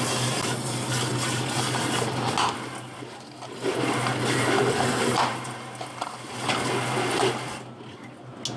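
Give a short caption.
Thick blended smoothie poured from a blender jar into plastic cups and scraped out with a spatula, with liquid pouring sounds, a few sharp knocks of the jar or utensil, and a steady low hum throughout.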